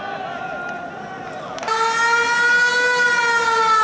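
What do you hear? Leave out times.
Koshien Stadium's siren sounding to start the game.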